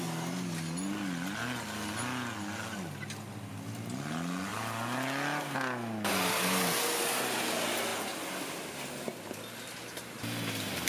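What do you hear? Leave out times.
Off-road competition vehicles' engines revving hard, their pitch rising and falling again and again as they claw up steep loose dirt climbs. The sound changes abruptly several times as one vehicle gives way to another.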